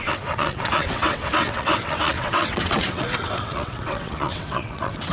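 A dog panting close by, quick rhythmic breaths at about three or four a second.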